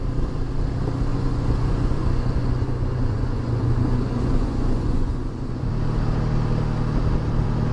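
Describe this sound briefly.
Honda CB500X's parallel-twin engine running at road speed under a steady rush of wind noise. Its pitch drops and rises a few times as the rider changes speed and gear.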